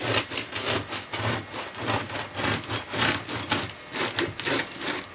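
A knife sawing back and forth through a loaf of freshly baked homemade rye bread, a rasping stroke about twice a second as the blade works through the crackly crust and crumb.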